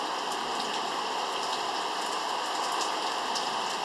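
Steady rain falling, an even hiss with scattered sharper drop hits ticking through it.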